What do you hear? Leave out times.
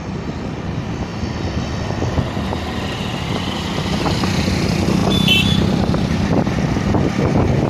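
Road noise heard from a moving two-wheeler on a highway.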